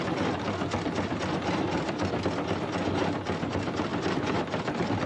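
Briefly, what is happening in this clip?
Small wheat threshing machine running steadily as sheaves are fed in: a continuous mechanical drone with a fast, fine rattle that does not let up.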